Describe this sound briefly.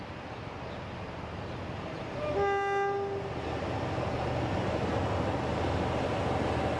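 Class 47 diesel locomotives passing at close range.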